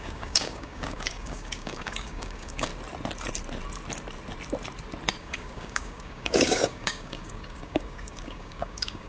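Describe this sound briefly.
A person eating close to the microphone.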